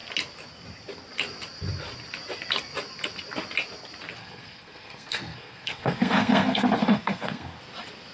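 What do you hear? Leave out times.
Crunchy chewing of puffed rice (muri) mixed with ghugni and fried chop, heard as many short, irregular crunching clicks.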